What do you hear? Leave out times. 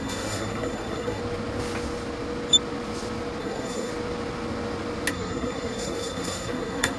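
Steady electrical hum from a high-voltage surge-test bench, with a few sharp clicks.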